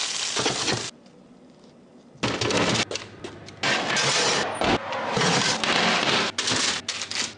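Grill cheese sticks sizzling in hot oil in a frying pan, stopping abruptly about half a second in. After a short quieter gap, loud crackling and crinkling with many sharp clicks follows.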